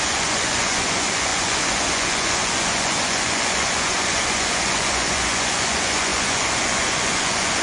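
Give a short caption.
Waterfall rushing: a steady, even roar of falling water with no break or change.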